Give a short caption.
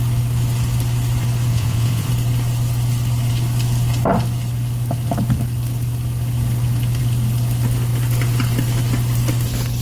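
Food sizzling in a hot pan in a kitchen.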